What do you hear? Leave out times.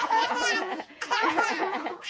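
Young children, a toddler among them, laughing and giggling in bursts during rough-and-tumble play, with high-pitched voices.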